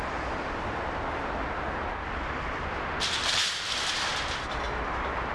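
Steady low rumble of distant city traffic, with a brief hiss about three and a half seconds in.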